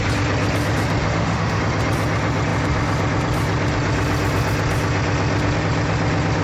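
Escort 355 tractor's diesel engine running steadily at low revs with an even, fast pulsing beat while it drives the hydraulics to tip a loaded trolley.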